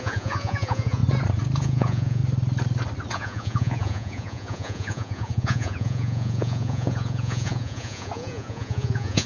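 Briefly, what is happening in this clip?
A large flock of white broiler chickens peeping and clucking all at once, many short overlapping calls, with a low hum underneath that comes and goes.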